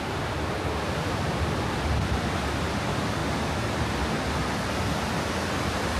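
Steady rushing noise of wind on the camera microphone, with an uneven rumble in the bass from the gusts.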